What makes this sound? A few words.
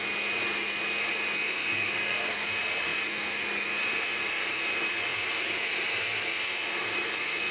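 blender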